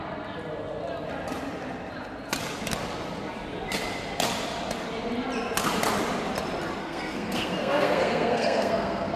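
Badminton rally: rackets striking the shuttlecock in several sharp cracks spaced about a second apart, with voices in the background.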